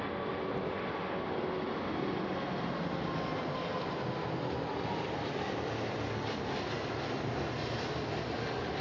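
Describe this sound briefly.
Jet engine roar from a landing Airbus A380.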